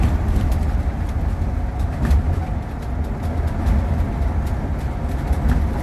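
Cab interior of a 2008 Monaco Diplomat diesel-pusher motorhome cruising at highway speed: a steady deep rumble of road and drivetrain noise, with scattered light clicks and rattles.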